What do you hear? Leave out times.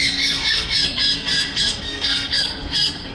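Many birds chattering together.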